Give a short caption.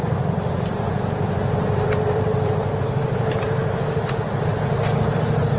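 A motor vehicle engine running steadily: a low rumble with a held hum that rises slightly in pitch, and a few faint ticks.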